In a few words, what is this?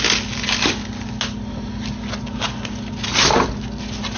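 stove igniter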